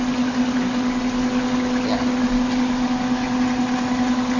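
A steady electrical hum from a running kitchen appliance over a constant hiss, with a second, higher hum joining about three seconds in.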